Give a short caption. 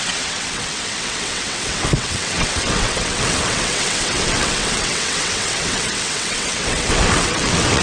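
Strong squall-line thunderstorm winds rushing through trees and a cornfield: a steady rushing noise.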